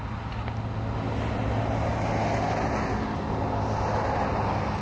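Steam locomotive 5910, a 2-8-2, working hard under load with a cement train: a steady rushing exhaust over a low hum, swelling louder twice.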